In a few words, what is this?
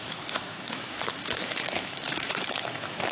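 plastic bag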